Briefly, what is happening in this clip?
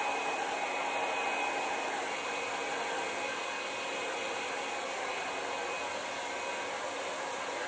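Handheld hair dryer blowing steadily, with a faint hum from its motor under the rush of air.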